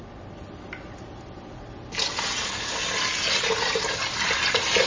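Water poured from a clear measuring pitcher into the empty-sounding stainless steel inner pot of an electric pressure cooker, a steady splashing pour that starts about two seconds in.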